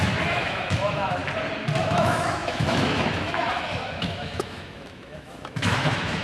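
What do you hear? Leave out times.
Footballs thudding and bouncing on a sports-hall floor as they are kicked, amid many overlapping voices in a large hall.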